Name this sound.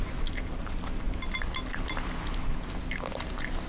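cat eating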